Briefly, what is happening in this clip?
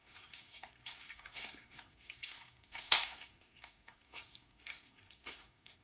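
Slime being squished and kneaded by hand, giving irregular sticky pops and crackles, with a few louder pops.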